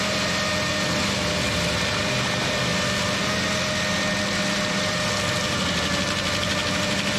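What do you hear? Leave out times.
Carlton 7015 tracked stump grinder running steadily under load as its cutter wheel grinds into a stump, a steady engine drone with a high whine over it.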